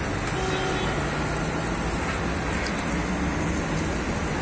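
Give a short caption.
Spiral coils of dough deep-frying in wide pans of hot oil, a steady sizzle over a low hum.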